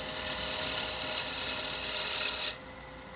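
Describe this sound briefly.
Wood lathe running with a steady hum while a turning tool cuts the spinning walnut in repeated passes, each pass a rasping hiss.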